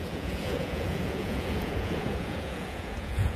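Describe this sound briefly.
Wind buffeting the microphone over the wash of surf on rocky shore.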